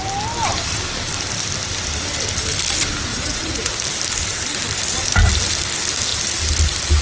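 Pork sizzling in a hot pan: a steady frying hiss with scattered small crackles, and a dull knock about five seconds in.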